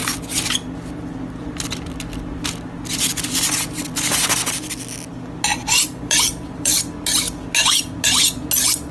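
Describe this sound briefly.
Iceberg lettuce leaves being handled and pulled apart, with scattered soft clicks and a few short crinkling rustles over a steady low hum.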